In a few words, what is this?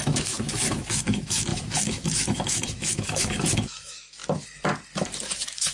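ratchet wrench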